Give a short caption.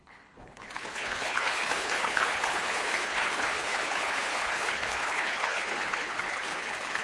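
Audience applauding.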